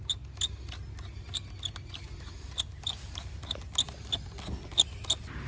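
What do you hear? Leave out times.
Stainless worm-drive hose clamp being tightened with a flathead screwdriver around black poly pipe on a submersible well pump's outlet fitting: an irregular string of sharp metallic clicks as the screw turns.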